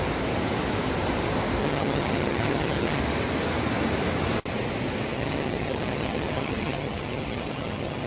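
Steady rush of whitewater from a rocky mountain river running between boulders. It cuts out for an instant about four and a half seconds in, and a brief low rumble swells up near the end.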